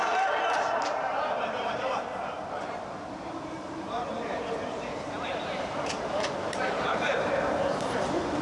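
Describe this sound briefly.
Futsal being played in a reverberant sports hall: players shouting and calling to each other, with the knocks of the ball being kicked and bouncing on the court.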